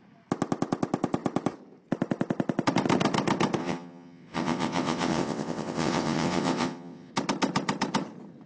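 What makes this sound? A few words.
machine gun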